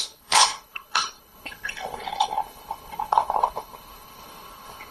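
A Coca-Cola can's ring-pull snapping open with a sharp crack and a short hiss of escaping gas, followed by two more sharp clicks within the next second. Then cola is poured into a glass, fizzing and foaming for about two seconds.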